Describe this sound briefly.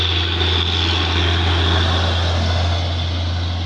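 Heavy diesel cargo truck passing close by with its engine running.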